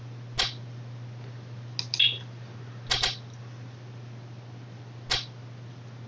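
About five short, sharp clicks, spaced a second or two apart, over a low steady hum.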